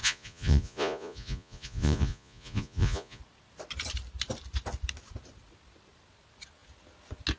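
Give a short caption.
Hands rummaging through a plastic tray of LEGO parts and handling the pieces: irregular clicking, clattering and rustling of plastic.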